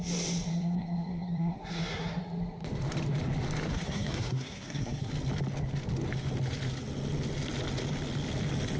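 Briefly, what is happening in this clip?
Mountain bike rolling along a dirt singletrack, tyres crunching over leaves, roots and rocks while the chain and frame clatter. A steady low buzz runs underneath.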